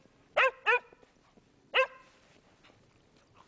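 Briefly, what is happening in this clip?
Welsh Springer Spaniel barking excitedly while leaping up at a person: about ten short, loud barks at irregular intervals, some in quick pairs.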